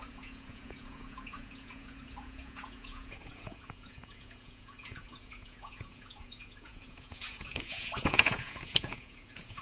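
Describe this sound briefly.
Handling noise from a paper instruction booklet: small irregular ticks and soft rustling.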